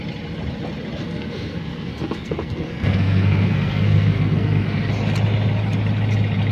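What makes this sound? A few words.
engine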